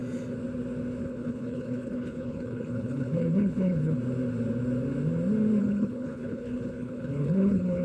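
A steady mechanical hum, with a faint wavering tune or voice coming in over it from about three seconds in.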